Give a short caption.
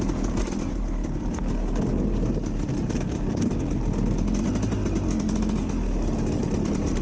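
KTM 250 EXC enduro motorcycle engine running under load on a dirt trail, its revs rising and falling as the throttle is worked.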